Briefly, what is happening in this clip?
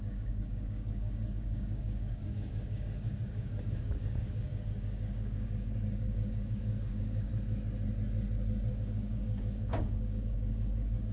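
A Pontiac Trans Am's performance crate engine idling steadily, a constant low rumble that carries into the cabin.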